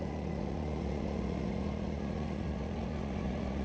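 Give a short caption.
Rental go-kart's small engine running at steady high revs through the corners, heard from the driver's helmet.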